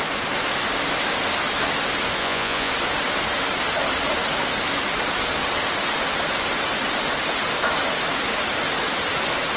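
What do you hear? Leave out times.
Steady rain falling, a dense, even hiss.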